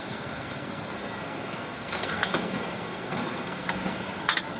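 Steady street traffic noise with a few sharp metal clinks of a ladle against the broth pot: one about halfway through and a louder double clink near the end.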